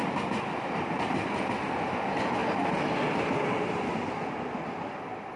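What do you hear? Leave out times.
Taiwan Railway E1000 push-pull Tze-Chiang express train passing through a station without stopping: a continuous rumble with wheels clacking rapidly over the rail joints.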